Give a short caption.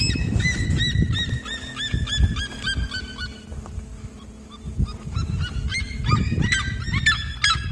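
Red-legged seriemas calling: rapid series of short, loud notes, each run falling in pitch. The calls come in three bouts.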